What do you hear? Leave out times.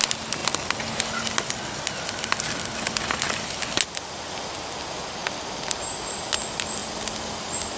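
Small wood campfire of kindling crackling, with sharp irregular pops and snaps from the burning sticks.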